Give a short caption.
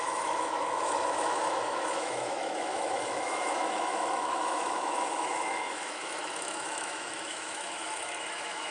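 Large electric scale-model AH-1 Cobra helicopter in flight: a steady whir of rotor and electric motor with thin, even whining tones.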